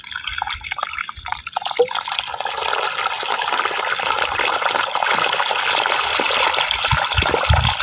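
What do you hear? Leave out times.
Borewell water from a plastic irrigation pipe outlet dripping and trickling into a muddy channel.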